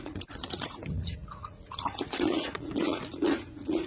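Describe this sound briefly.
Hard clear ice being bitten and chewed: many sharp cracks and crunches, coming in runs with short pauses between bites.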